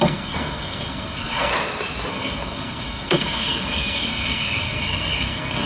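A metal spoon clinking against spice containers: a few light clicks at the start, then one sharp clink about three seconds in. A faint high chirring runs underneath after the clink.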